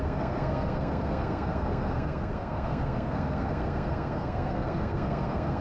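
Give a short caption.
Steady engine and tyre-on-road drone heard inside a vehicle's cab while it drives at speed, with some wind noise.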